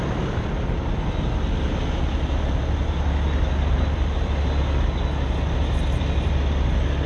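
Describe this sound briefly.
Steady rumble and hiss of a truck-stop lot full of semi trucks and traffic, with keys jingling and clicking at a semi's cab-door lock.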